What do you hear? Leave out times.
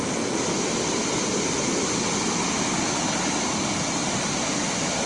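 Floodwater pouring through a dam's open spillway gates and churning below: a loud, steady rush of water.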